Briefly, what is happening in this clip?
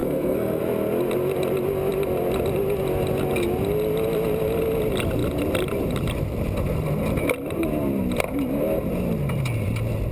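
Off-road race truck's engine at full race pace, its revs rising and falling again and again as the driver works the throttle, with knocks and rattles from the rough dirt track.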